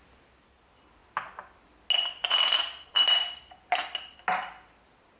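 Glass jar clinking as it is handled and set down on a wooden tabletop among metal parts: about seven sharp, ringing clinks between about a second in and nearly four and a half seconds in.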